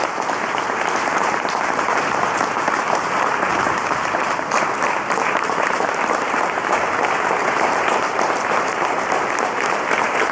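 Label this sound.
audience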